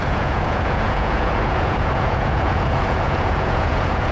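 Diesel engine of a cab-over semi tractor running steadily as the truck drives slowly: a low, even engine hum with a hiss of road noise over it.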